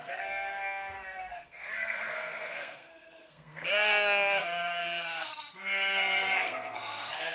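An animal bleating in a series of long, wavering calls, about six in all, one after another.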